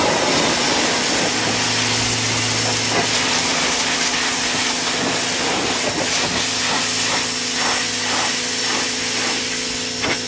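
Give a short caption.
Pressure washer running and spraying a high-pressure water jet onto a generator's metal fuel tank and engine: a loud, steady hiss over a steady hum.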